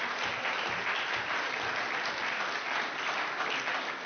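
Audience applauding, a dense steady clatter of many hands.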